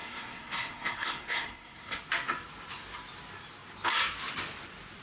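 Light metal clicks and knocks as the filler cap on a Dnepr MT16 motorcycle's fuel tank is worked open, the loudest knock coming about three and a half seconds in.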